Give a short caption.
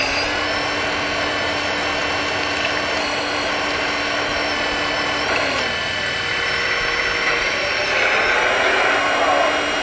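Electric hydraulic pump of an RC hydraulic excavator (Kabolite K350) whining steadily as it digs and loads, its pitch dipping briefly now and then as the arm and bucket take load.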